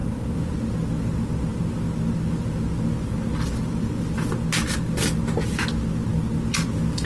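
Tarot cards being handled and drawn from the deck: a scatter of short card clicks and slides starting about halfway through, over a low steady room hum.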